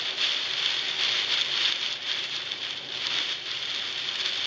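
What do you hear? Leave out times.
Heavy rain drumming on a moving car's windshield and roof, heard from inside the car as a dense, steady hiss.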